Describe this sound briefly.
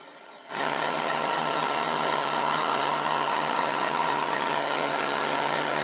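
Diode-laser hair-removal machine running: a steady hum from its cooling unit.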